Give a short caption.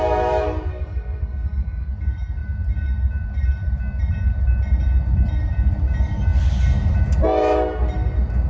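Norfolk Southern diesel locomotive approaching, its air horn sounding the grade-crossing signal in a chord of several tones.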